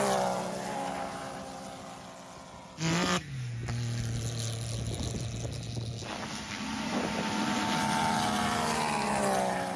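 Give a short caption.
Several turbocharged Can-Am Maverick X3 side-by-sides racing flat out across sand, their engines at high revs with the pitch falling as they pull away.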